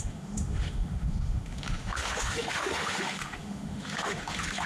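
Shallow lake water sloshing and splashing around the angler's hands and a fish sling as a sturgeon is released. The splashing picks up about two seconds in.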